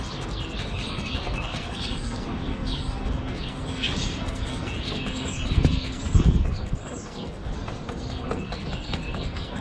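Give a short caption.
Wild birds chirping and calling in short, repeated notes, over a faint steady low hum.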